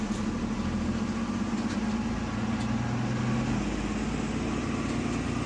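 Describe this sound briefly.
Diesel engine of an MSRTC bus running, heard from inside the front of the bus, its low note shifting down and back up a few times as the bus slows and pulls on.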